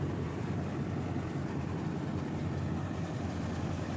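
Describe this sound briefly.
Tractor-mounted combine harvester at work: the Sonalika WT60 tractor's diesel engine runs steadily under load, driving the header and threshing machinery as it cuts the standing crop, in a continuous dense mechanical din with a low engine hum.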